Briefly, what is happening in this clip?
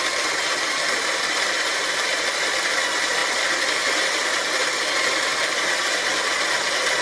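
Electric coffee grinder running steadily, grinding beans for espresso.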